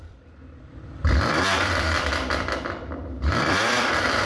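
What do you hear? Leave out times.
BMW M2 Competition's twin-turbo inline-six, breathing through an ARMYTRIX turbo-back exhaust, blipped hard about a dozen times. Each rev rises sharply and falls away with crackling and popping from the exhaust.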